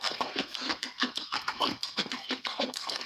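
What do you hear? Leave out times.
Close-up chewing and crunching of crispy roasted pork fat, with wet smacking and sucking at the lips as meat is pulled off the bone. It comes as a dense, uneven run of small crackles with brief pauses between bites.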